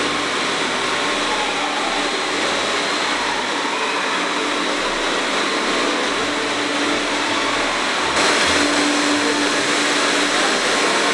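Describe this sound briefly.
Electric water pumps of a town pumping station running, a steady machine drone with a faint hum through it, described as quite loud.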